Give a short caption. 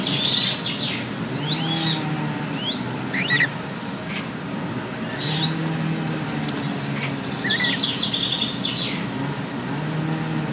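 Small birds calling.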